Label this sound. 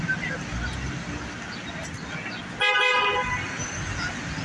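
car horn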